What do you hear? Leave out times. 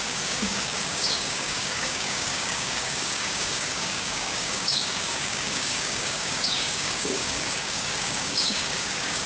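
Steady rain falling on leaves, a continuous even patter.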